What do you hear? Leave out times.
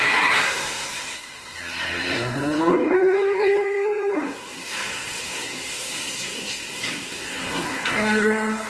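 Dairy cows mooing: three calls.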